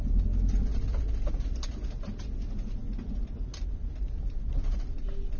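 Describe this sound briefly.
Car driving on a rough road, heard from inside the cabin: the engine and tyres make a steady low rumble that rises and falls, with scattered sharp knocks and rattles.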